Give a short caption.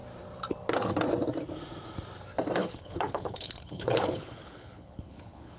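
Electrical wires and a crimping tool being handled.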